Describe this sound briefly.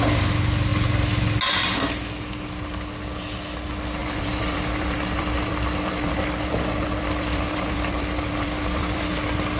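A metal ladle stirring and scraping in a stainless steel pot, with sharp clanks of metal on the pot.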